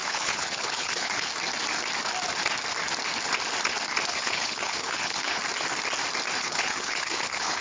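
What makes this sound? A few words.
applause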